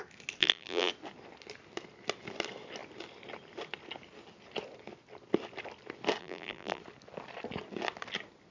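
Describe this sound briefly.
Crispy fried chicken being bitten and chewed close to the microphone.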